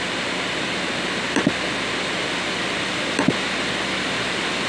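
Two clicks of a computer's pointing-device button, each a press and a release a tenth of a second apart, the pairs about two seconds apart, over faint hiss.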